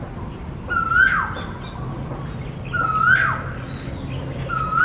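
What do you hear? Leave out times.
Male Asian koel giving its mating call.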